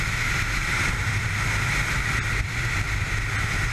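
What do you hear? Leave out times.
Loud, steady rush of freefall wind over the camera's microphone during a skydive, a low rumble with a constant higher hiss that never lets up.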